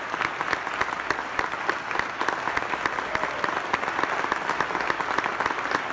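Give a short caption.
A congregation applauding: many hands clapping steadily without a break.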